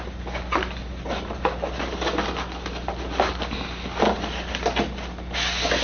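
Cardboard box being handled and its end flap pried open: scattered light scuffs and taps of cardboard. About five and a half seconds in, a steadier scraping rush as the styrofoam insert slides out of the box.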